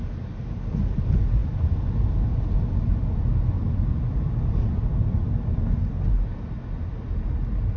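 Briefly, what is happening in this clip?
Car driving, heard from inside the cabin: a steady low rumble of road and engine noise.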